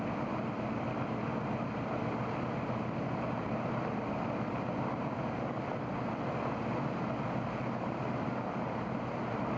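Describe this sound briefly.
Ilyushin Il-14's right engine, a Shvetsov ASh-82T fourteen-cylinder twin-row radial, running steadily on the ground with its propeller turning: a ground run-up to check the engine after an oil cooler replacement.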